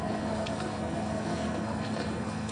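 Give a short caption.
Sailboat under way.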